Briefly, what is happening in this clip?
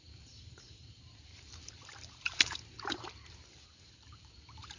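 River water sloshing and trickling around a wader handling a cast net.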